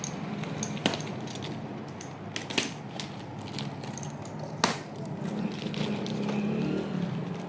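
Cardboard parcel being cut open with a box cutter: packing tape slit and cardboard torn, with a few sharp snaps.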